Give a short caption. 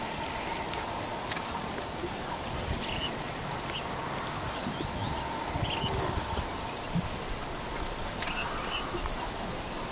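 Insects keep up a steady high drone and a regular repeated chirp throughout.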